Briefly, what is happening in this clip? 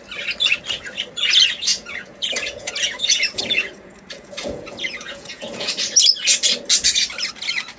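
Budgerigars chattering in bouts of rapid, scratchy high chirps and squawks, with short lulls between bouts.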